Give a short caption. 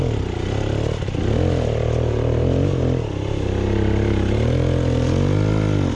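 2018 KTM 250 EXC two-stroke dirt bike engine revving hard in repeated bursts, the pitch climbing and dropping as the rider feathers the throttle to claw up a rocky step. A few short knocks and scrapes come from the bike on the rocks.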